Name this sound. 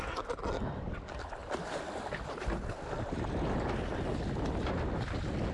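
wind and water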